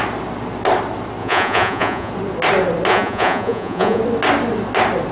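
Chalk striking and scraping on a chalkboard as characters are written by hand, a sharp click with each stroke, about ten at an uneven pace.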